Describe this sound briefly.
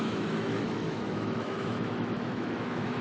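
An engine running with a steady low hum through wind noise on the microphone and the wash of water.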